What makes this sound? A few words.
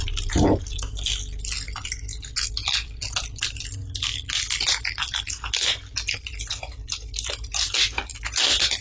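plastic bag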